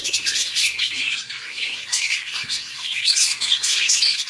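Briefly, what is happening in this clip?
Several budgerigars chattering and warbling together: a dense, continuous stream of quick, high chirps.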